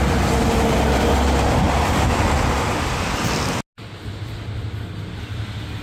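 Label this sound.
ambient noise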